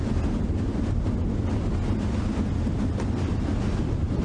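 Storm wind buffeting the microphone: a steady, rough low rumble with no distinct events.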